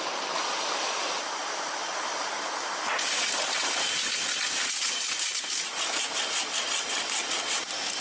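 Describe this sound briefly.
Wooden-framed bucksaw cutting through a green branch in quick back-and-forth strokes, heard in a few separate stretches, over a steady high-pitched drone.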